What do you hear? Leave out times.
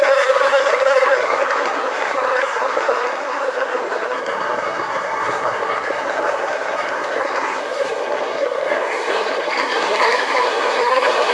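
Scarborough RT ICTS Mark I train running on its track: a steady whine from its linear induction motors over wheel and rail noise.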